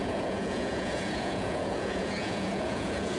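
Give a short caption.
Freight train of covered hopper cars and tank cars rolling past close by: steel wheels running on the rails in a steady, loud, unbroken noise.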